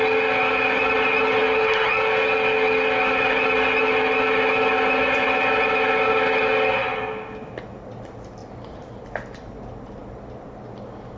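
Hockey goal horn sounding a steady chord of several held tones for about seven and a half seconds, then fading out: the celebration for pulling a big hit, a printing plate. After it, faint clicks of cards being handled.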